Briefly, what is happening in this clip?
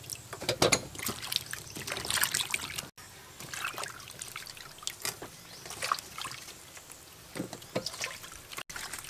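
Vegetables being washed by hand in a steel bowl of water: water splashes and trickles off bell peppers as they are lifted and dipped, in several bursts, with light knocks of produce against the bowl.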